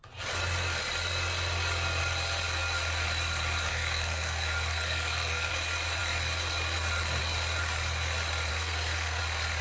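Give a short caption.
Ridgid reciprocating saw (Sawzall) running at full speed, its blade cutting through cast iron sewer pipe.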